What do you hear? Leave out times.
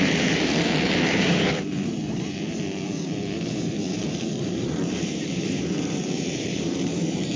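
Racing motorcycle engines revving hard.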